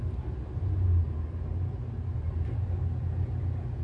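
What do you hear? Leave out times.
Steady low background rumble.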